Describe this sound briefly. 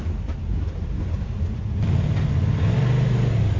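Side-by-side UTV engine running at crawling speed, its revs rising and falling as it picks over rock.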